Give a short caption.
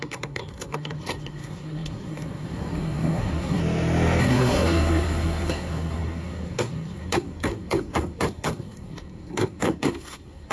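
Sharp clicks and knocks of bamboo slats being pressed and fitted into a bamboo chair frame by hand.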